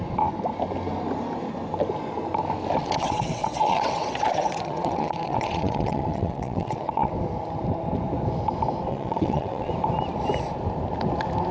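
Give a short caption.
Water slapping and gurgling against a bass boat's hull, with wind on the microphone and scattered knocks.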